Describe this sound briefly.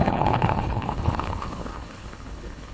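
Beer being poured, a splashing pour full of small crackles whose pitch rises as the vessel fills.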